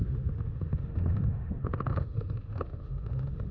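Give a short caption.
Toyota Tacoma pickup driving on a dirt and gravel road: a steady low rumble of tyres and running gear with irregular clicks and rattles from gravel, and wind buffeting the microphone.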